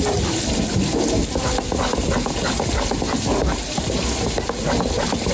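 Pancake batter stirred with a plastic spatula in a metal bowl: a run of quick scraping and clicking strokes against the bowl, over a steady hiss. The stirring stops near the end.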